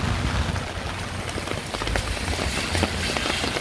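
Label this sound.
rain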